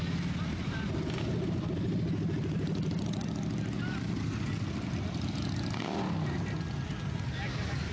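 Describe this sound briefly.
A procession of motorcycles, mostly Harley-Davidson V-twins, riding past one after another, their engines rumbling steadily and rising and falling in pitch as riders rev and go by. Crowd chatter runs underneath.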